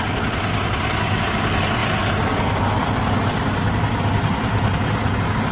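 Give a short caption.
Semi truck's diesel engine idling steadily: a continuous low hum with a broad rushing noise over it.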